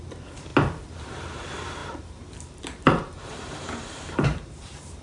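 Eating utensils knocking against a dish: four sharp knocks, spread over a few seconds.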